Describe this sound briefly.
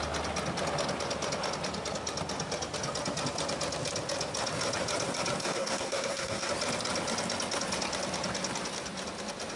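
Gauge 1 model trains running on garden track, wheels clattering over the rails. The clatter swells as one train approaches and passes, eases off.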